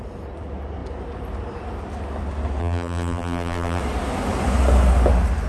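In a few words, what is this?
car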